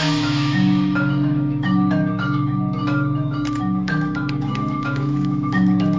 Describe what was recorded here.
Bumerang band (Zagreb, HR), gig. You can hear marimbas and various percussion instrument in a medieval solid rock amphitheater with a wooden roof. recording setup:omni, Marantz PMD 620 - portable SD/SDHC card recorder